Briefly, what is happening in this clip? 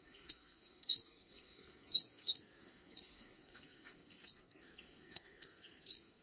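Hawfinch calling.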